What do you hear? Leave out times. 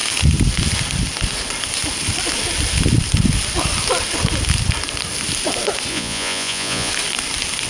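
Footsteps crunching and shuffling through deep fresh snow, a steady crackly texture.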